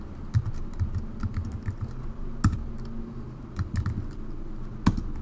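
Typing on a computer keyboard: separate keystrokes at an uneven, unhurried pace, with one louder keystroke a little after four and a half seconds in.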